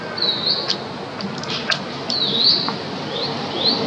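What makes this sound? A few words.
bird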